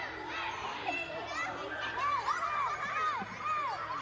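A crowd of young children shouting and calling out all at once. From about two seconds in, one high voice repeats a short call over and over, about two to three times a second.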